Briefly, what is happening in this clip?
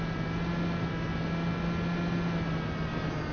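Small RC aircraft's motor and propeller whining steadily, heard through its onboard camera. The pitch steps up and down a little several times as the throttle changes.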